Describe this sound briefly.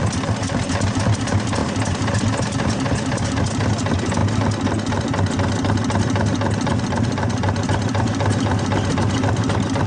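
NK5 single-cylinder hopper-cooled diesel engine running steadily at an even, rapid beat.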